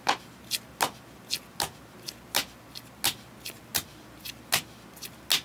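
Trading cards in rigid plastic top loaders clicking against each other as they are flipped one by one through a stack: a sharp click about every three-quarters of a second, with a few fainter clicks between.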